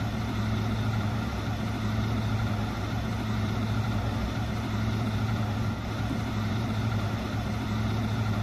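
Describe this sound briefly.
Garbage truck diesel engine idling steadily, a low even hum.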